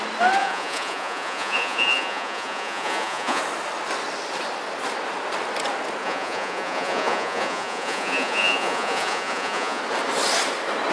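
City road traffic passing below: the steady noise of buses and cars. A few short, high double chirps cut through it, and there is a brief hiss near the end.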